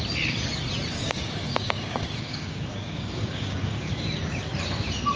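Many small birds chirping, with a steady low rumble of background noise underneath. A few sharp clicks come about one and a half seconds in, and a short rising call comes near the end.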